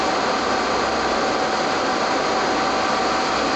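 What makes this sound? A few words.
machine noise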